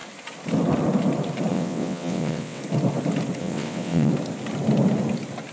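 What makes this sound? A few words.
thunderstorm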